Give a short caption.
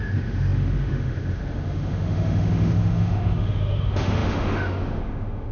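A vehicle engine runs with a heavy low rumble.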